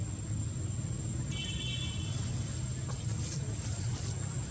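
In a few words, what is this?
motor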